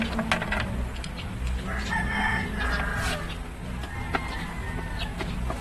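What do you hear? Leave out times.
Chickens in the background: a rooster crowing and hens clucking several times, faint. A few sharp clicks of a screwdriver against a motorcycle's headlight housing.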